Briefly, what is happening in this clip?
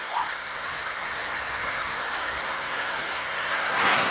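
Sea waves washing against a rocky shore.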